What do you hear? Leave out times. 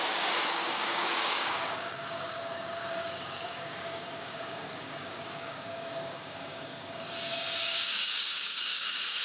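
Twin turboprop engines of an RAF Beechcraft King Air running steadily as it taxis.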